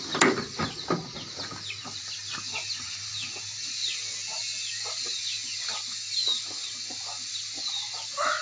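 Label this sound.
rooster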